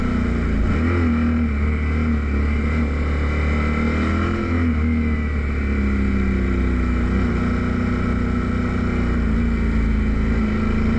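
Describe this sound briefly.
Kawasaki Z800 inline-four motorcycle engine running at speed, its pitch rising and falling with the throttle.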